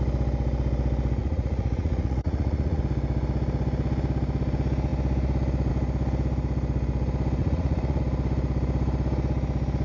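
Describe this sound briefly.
Kawasaki KLR650's single-cylinder four-stroke engine running steadily under way.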